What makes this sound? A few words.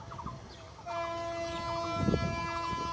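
train horn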